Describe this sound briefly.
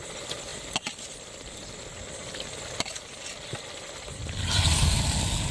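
Chicken pieces sizzling and bubbling in a steel pot of hot spiced oil over a wood fire, a steady hiss with a few sharp clicks.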